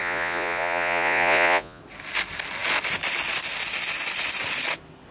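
Surf washing on a beach, swelling and then cutting off sharply about two seconds in, followed by about three seconds of crackling hiss that stops abruptly.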